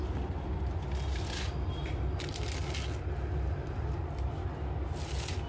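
Iceberg lettuce leaves being torn apart by hand, a few crisp crackling rips, over a steady low hum.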